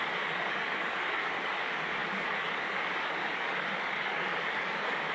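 Small creek flowing, a steady, even rush of water.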